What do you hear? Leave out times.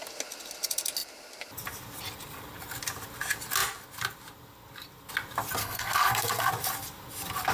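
Scattered small clicks, taps and light rattles of a computer motherboard and its parts being handled in a sheet-metal server chassis as the board is freed and lifted out.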